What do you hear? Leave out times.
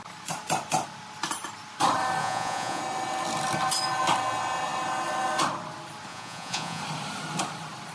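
Sawmill machinery running in spurts.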